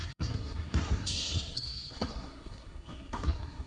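Basketballs bouncing irregularly on a sports-hall floor, with a short high squeak a little over a second in.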